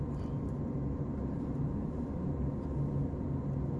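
Steady low mechanical hum, with a couple of faint light clicks early on as wiring is handled.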